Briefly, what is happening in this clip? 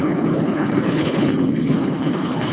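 Soundtrack of a volcano-themed moving-image installation.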